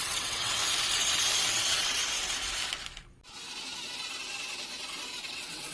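Steady hissing background noise, a little louder in the first half, with a brief drop about three seconds in.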